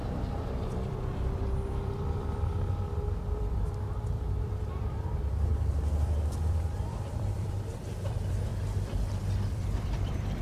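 Low, steady rumble of a street vehicle such as a tram, with a faint murmur of crowd voices.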